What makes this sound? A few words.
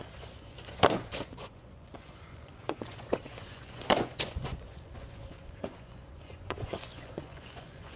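hockey stick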